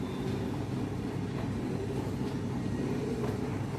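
Steady low background hum in a room, with faint squeaks and strokes of a marker writing on a whiteboard.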